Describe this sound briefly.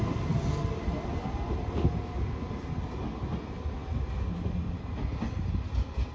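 Trenitalia ETR 104 'Pop' electric multiple unit pulling away: a rumble with the whine of its traction motors rising slowly in pitch as it gathers speed, and sharp wheel clicks over the track.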